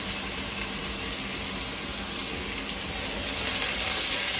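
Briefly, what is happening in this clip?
Onions frying in hot oil in a pan.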